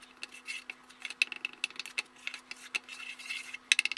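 Wooden spatula stirring and scraping dry flour in a pan as it is toasted over low heat: a run of soft scratches and rubs, thickest near the end, over a faint steady hum.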